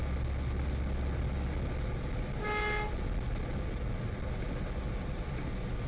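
Steady cab noise of a truck driving on a wet highway in the rain: engine rumble and tyre spray. One short horn toot of about half a second sounds around two and a half seconds in.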